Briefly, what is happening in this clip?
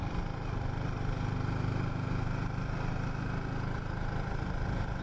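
Motorcycle running steadily while being ridden.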